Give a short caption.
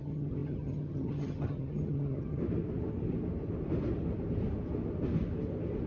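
Steady low rumble heard inside the cabin of a moving JR Shikoku diesel railcar: wheels on the track and the running diesel engine, with faint scattered clicks now and then.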